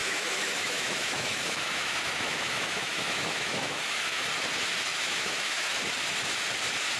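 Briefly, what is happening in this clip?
Surf washing onto a beach, a steady hiss that swells and eases, with wind across the microphone.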